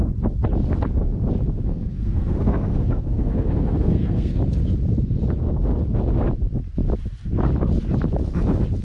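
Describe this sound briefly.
Strong wind buffeting the microphone.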